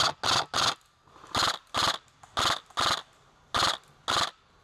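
Airsoft rifle firing single shots in quick succession, about nine short sharp reports, mostly in pairs.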